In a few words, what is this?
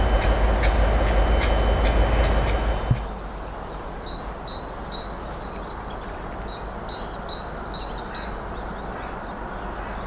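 songbird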